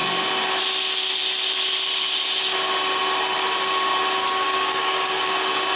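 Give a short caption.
Wilmont belt grinder running steadily, with a knife edge ground against the moving abrasive belt in two passes while being sharpened in a jig.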